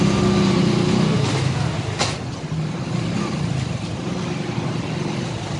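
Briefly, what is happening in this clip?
Motorcycle engines running steadily while riding in a line of motorcycles.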